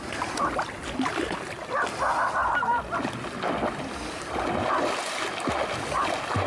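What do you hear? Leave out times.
A swimmer plunging into a reservoir with a big splash right at the camera at water level.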